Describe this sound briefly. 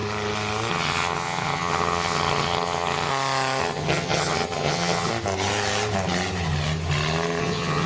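Off-road truck engine revving hard on a steep dirt hill climb.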